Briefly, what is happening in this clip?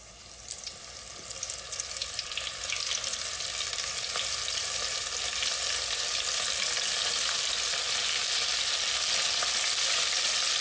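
Battered onion strings deep-frying in hot canola oil.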